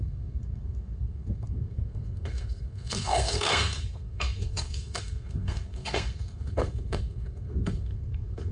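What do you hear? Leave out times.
Strips of painter's tape pulled off the roll with a rasping tear several times, between small clicks and knocks of hands handling the tape and pressing a freshly glued rubber trunk seal in place.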